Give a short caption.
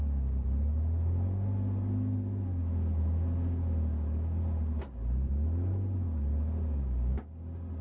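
Off-road 4x4's engine heard from inside the cab, its revs rising and falling again and again as it is driven over rough ground.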